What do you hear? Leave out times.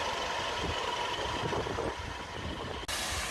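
3.5-inch gauge live-steam B2 locomotive and riding car running along the elevated track, wheels rolling on the rails with irregular low knocks.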